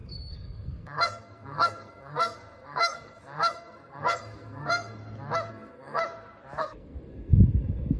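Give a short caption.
Canada goose honking.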